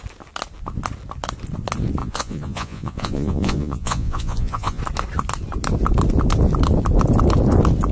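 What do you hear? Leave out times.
A ridden horse's hooves clip-clopping in a quick, steady rhythm as it goes at a fast pace.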